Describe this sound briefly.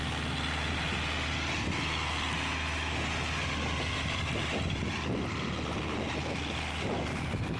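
Tractor's diesel engine working hard, pulling a heavily loaded trailer.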